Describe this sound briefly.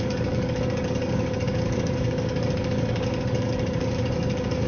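JCB loader's diesel engine idling steadily, heard from inside its cab, a constant hum with a steady mid-pitched tone.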